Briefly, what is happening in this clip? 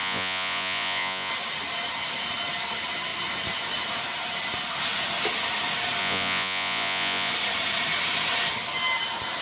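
Vertical band sawmill running and ripping a debarked meranti beam into boards.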